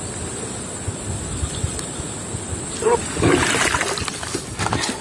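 Insects buzzing steadily in a high band, then water splashing and sloshing irregularly from about three seconds in.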